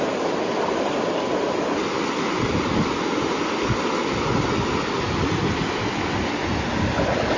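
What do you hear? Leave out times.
Steady rush of a stream and a small waterfall, mixed with water being splashed by hand.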